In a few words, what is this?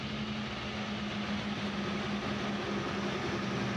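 diesel locomotive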